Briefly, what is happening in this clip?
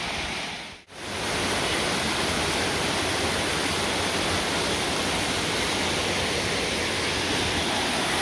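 Rushing water of a rocky mountain brook tumbling over granite ledges and boulders, a steady roar.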